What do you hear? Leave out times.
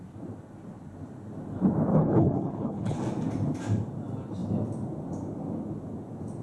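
Rolling thunder.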